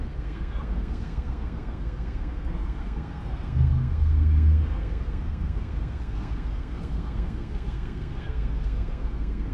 berlin, bürknerstraße: in front of radio aporee - 1st of May demonstration
1st of May demonstration passing-by
(Sony PCM D50, Primo EM172)